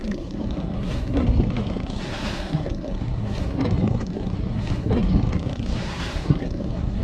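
Small fishing boat at sea: a steady low rumble, with water washing against the hull in swells every couple of seconds and a few light knocks.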